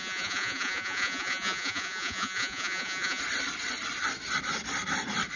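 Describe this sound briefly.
A flat lapping plate rubbed back and forth over a wet whetstone to flatten its face.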